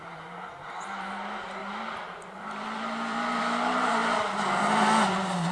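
Volvo rally car's engine revving hard as it approaches, growing steadily louder, with the revs rising and falling through the gears and one sharp drop in revs near the end.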